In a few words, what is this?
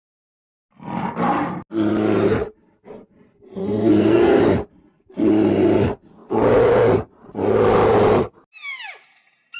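animal roar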